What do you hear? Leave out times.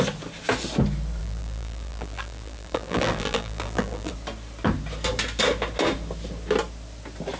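Cardboard Panini Immaculate Collection football card box being opened and handled on a table: a string of knocks, taps and short scrapes as the lid comes off and the inner box is lifted out.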